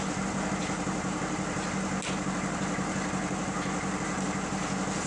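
Steady low machine hum, with one sharp click about two seconds in.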